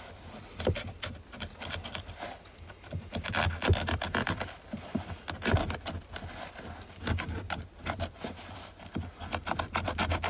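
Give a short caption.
A knife blade cutting and sawing through burlap stretched over a log wall, in irregular rasping, scraping strokes. The strokes are busiest through the first two-thirds, thin out.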